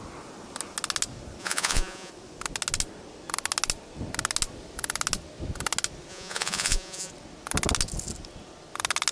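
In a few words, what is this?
hammer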